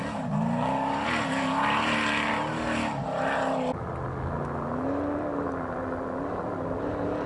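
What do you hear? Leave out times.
Off-road trophy truck engines at racing speed, revving up and lifting off again and again.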